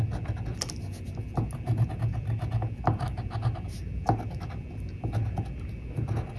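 Colored pencil scratching on watercolor paper in short, irregular strokes, faint against a low steady hum.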